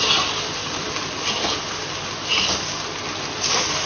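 Kuey teow rice noodles sizzling steadily in a hot wok as they are stir-fried, with a utensil scraping against the wok about once a second.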